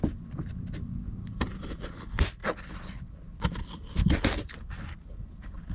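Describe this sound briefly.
Kitchen knife cutting small yellow potatoes in half on a cutting mat.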